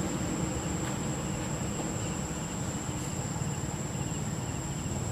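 Steady, high-pitched drone of insects, one unbroken tone, over an even low background rumble.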